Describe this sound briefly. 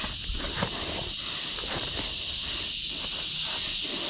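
A steady, high-pitched insect buzz, typical of cicadas in the forest, growing slightly louder, with faint scuffs of shoes on bare rock.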